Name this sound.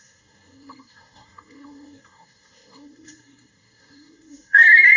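birds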